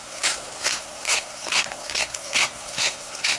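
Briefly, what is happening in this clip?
Sauce simmering in a stainless steel pan and stirred with a silicone spatula, with a steady hum underneath.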